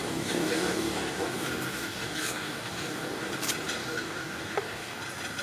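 A motor engine running steadily in the background, its low hum dropping away about one and a half seconds in, leaving a steady outdoor hiss with a few faint clicks.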